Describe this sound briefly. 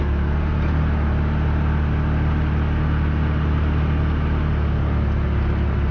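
Off-road vehicle engine running steadily at cruising speed, heard from on board while driving a dirt trail, a deep steady drone with no revving.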